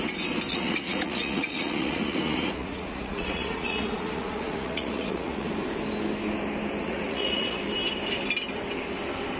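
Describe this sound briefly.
Metal spatula scraping and clinking on a large flat iron griddle.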